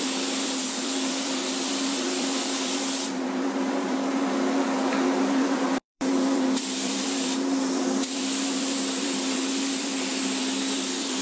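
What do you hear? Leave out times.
Compressed-air gravity-feed spray gun hissing as it sprays paint, over a steady hum.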